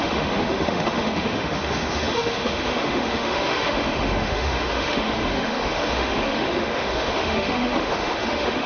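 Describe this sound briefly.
Freight train cars rolling past close by: a steady rush of steel wheels on rail with clickety-clack over the joints, and a thin, steady high squeal from the wheels.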